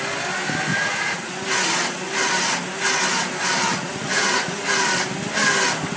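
A rhythmic mechanical squeak, each with a hiss, repeating about every half second from about one and a half seconds in, over steady outdoor noise.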